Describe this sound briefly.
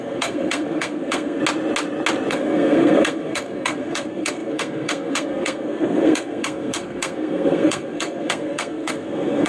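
Blacksmith's hand hammer striking red-hot steel on an anvil, forging a tong blank.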